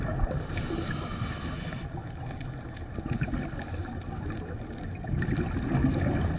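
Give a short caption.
A scuba diver breathing through a regulator, heard underwater.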